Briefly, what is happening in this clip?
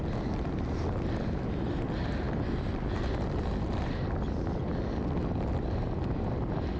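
Steady wind rushing over the microphone of a camera mounted on a bicycle ridden at racing speed.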